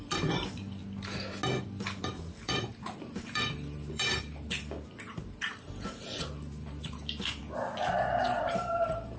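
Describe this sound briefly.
Metal spoon clicking and scraping against a plate as rice is scooped, with close-up chewing between the clicks.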